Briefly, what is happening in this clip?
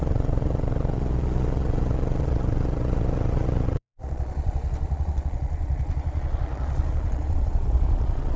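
Motorcycle engine running steadily while riding, with a low exhaust note.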